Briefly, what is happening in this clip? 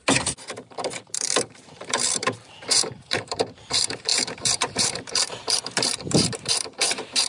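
Hand socket ratchet turning a bolt on the van's front-end support, its pawl clicking in quick repeated runs as the handle is swung back and forth.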